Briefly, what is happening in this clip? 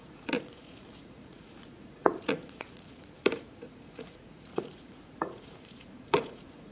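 Wooden spoon stirring and folding mashed potatoes in a glass bowl.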